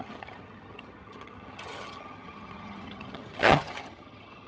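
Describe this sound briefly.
Shopping bags being set down and shifted in a car trunk.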